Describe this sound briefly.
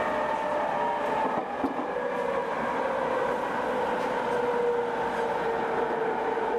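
JR East E217 series electric train running, with steady wheel-and-rail noise.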